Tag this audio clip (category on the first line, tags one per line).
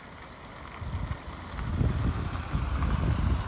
Sound effects > Vehicles
vehicle
car